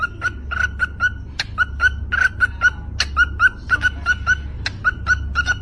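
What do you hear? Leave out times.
Cockatiel making a fast, even rhythm of short chirps and clicks, like beatboxing.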